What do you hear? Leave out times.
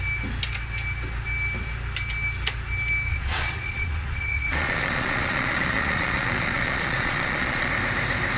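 Ratchet wrench clicking in quick strokes as bolts are turned on a truck's air brake compressor. Under it runs a steady low engine hum.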